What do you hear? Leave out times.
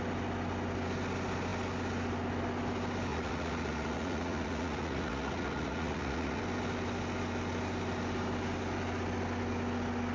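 Diesel locomotive idling close by: a loud, steady, low engine hum that stays unchanged.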